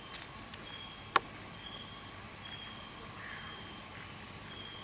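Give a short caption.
Night insect chorus: a steady high-pitched trill of crickets.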